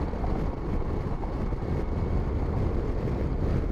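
Steady rush of wind and road noise from a Yamaha FJR1300 motorcycle cruising at highway speed, wind buffeting the microphone, heaviest in the low end.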